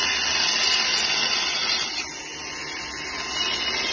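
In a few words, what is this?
chainsaw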